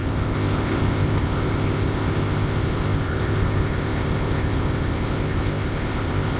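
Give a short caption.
Cessna 172's piston engine and propeller droning steadily at cruise power, heard inside the cockpit, with an even hiss of rushing air over it.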